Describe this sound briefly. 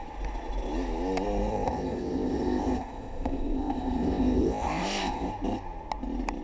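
Engines running and revving, their pitch rising and falling over a steady low rumble.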